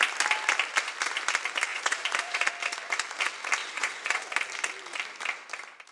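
Audience applauding, with a few short calls from the crowd over the clapping. The applause fades and stops near the end.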